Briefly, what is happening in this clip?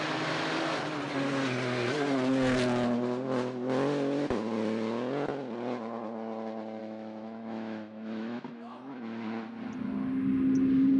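Rally car engine at speed, the revs rising and falling again and again as it works through the gears and passes.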